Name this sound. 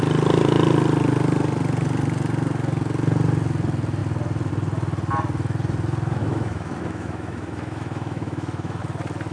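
motorcycle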